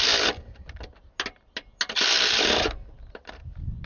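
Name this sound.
cordless ratchet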